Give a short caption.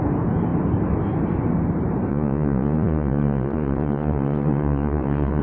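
Steady outdoor city ambience heard from high up: an even low rumble and hiss with a faint steady hum through it.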